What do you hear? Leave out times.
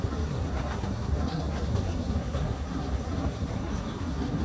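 Ride-on miniature railway train rolling along its track: a steady low rumble of wheels on rail, with scattered light clicks.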